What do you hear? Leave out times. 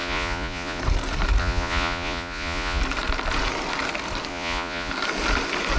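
Mountain bike rolling along a dirt road: a steady crackling hiss of the tyres over gravel, with scattered low thumps.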